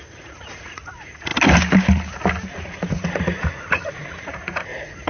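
Chunky mashed pears and corn husks tipped out of a plastic bucket onto wood-chip mulch: a wet splattering dump about one and a half seconds in, followed by scattered soft thuds and knocks as the fruit and the bucket's last contents fall out.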